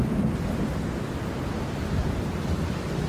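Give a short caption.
Heavy rain falling and splashing on wet pavement.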